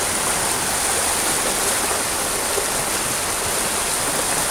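Steady rush of flowing creek water.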